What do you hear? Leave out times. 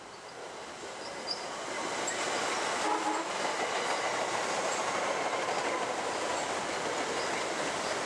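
Metro-North electric multiple-unit commuter train passing through the station at speed.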